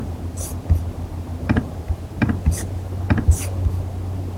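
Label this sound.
computer mouse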